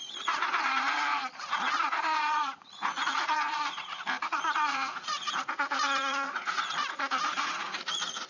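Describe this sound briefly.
Adélie penguin colony: many penguins calling at once, pitched calls with a wavering tone, overlapping in runs broken by short pauses.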